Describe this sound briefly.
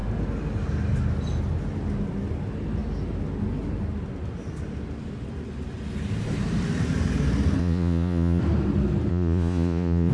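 Diesel engine of a Mitsubishi Fuso Aerostar 2PG-MP38FK city bus, heard from inside the passenger cabin.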